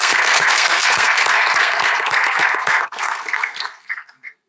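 Audience applause that thins out about two and a half seconds in and dies away a second or so later.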